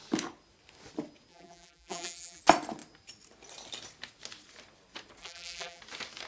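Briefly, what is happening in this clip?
Handling noise of a sheet of paper and a leather handbag being rummaged through: rustling and crinkling with scattered small clicks and knocks.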